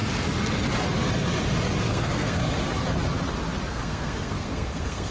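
Steady city street noise: a broad hiss with a low rumble, as of traffic.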